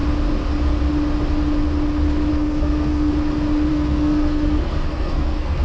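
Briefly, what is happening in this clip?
Yurikamome rubber-tyred automated guideway train running between stations, heard from inside the front car: a steady low rumble.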